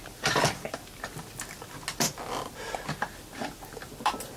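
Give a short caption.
Sparse handling noises of wood on a workbench.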